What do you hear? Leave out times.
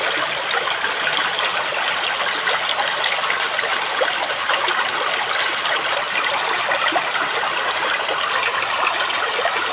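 A shallow stream flowing over stones and gravel, a steady wash of running water.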